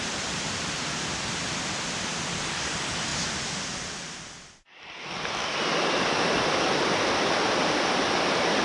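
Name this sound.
creek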